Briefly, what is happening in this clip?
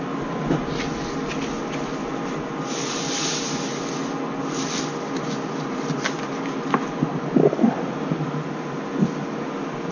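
Steady room hum under scattered short clicks and knocks of plastic and wire cage parts being handled during cage cleaning.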